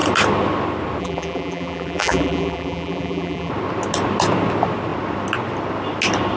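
Computer keyboard keystrokes: about eight sharp, irregularly spaced key clicks as a word is typed slowly, the loudest about one and a half seconds in.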